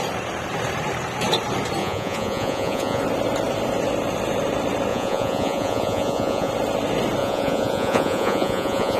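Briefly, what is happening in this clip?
JCB 3DX backhoe loader's diesel engine running while its backhoe arm digs and loads soil, with a few sharp knocks from the bucket and arm.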